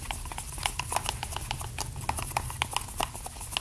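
A mixing stick stirring dark liquid rubber in a plastic cup: faint, irregular light clicks and scrapes against the cup, several a second.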